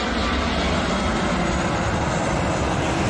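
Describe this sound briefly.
Airbus BelugaXL's twin Rolls-Royce Trent 700 turbofans on landing approach.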